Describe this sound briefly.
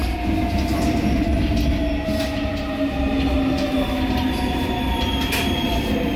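Seoul Line 4 subway train with Alstom GTO inverter drive slowing down: the traction inverter and motors whine in several tones that fall steadily in pitch over the car's low running rumble, as the train brakes into a station. A few sharp knocks come through.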